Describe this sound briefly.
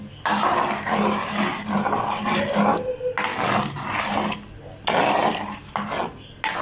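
A coconut-shell ladle stirring coconut-milk gravy in a clay pot, with repeated scrapes and knocks of the ladle against the pot, plus clinks of a bowl as vegetables are tipped in.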